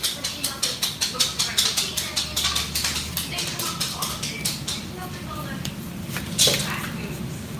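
Rapid light clicking and tapping, several clicks a second for about five seconds, then one louder click near the end, from small hard objects being handled at a table during painting.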